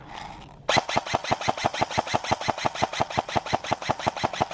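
Airsoft rifle firing a long full-auto burst, about nine shots a second, starting about a second in.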